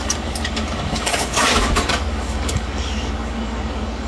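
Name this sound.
aluminium foil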